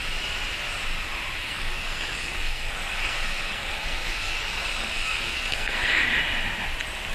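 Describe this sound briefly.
Paintbrush bristles dabbing and scrubbing acrylic paint on mixed-media paper, laying snow onto painted pine branches.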